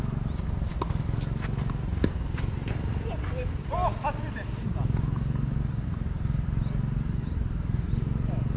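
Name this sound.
tennis ball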